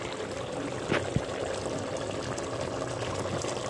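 Marinated chicken boiling in its own liquid in an open aluminium pot, a steady bubbling hiss as the water the chicken released cooks off. Two sharp clicks a little after a second in.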